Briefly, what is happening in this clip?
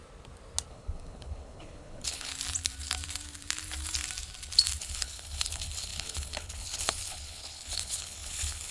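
Sausages sizzling in a hot black frying pan over a wood fire.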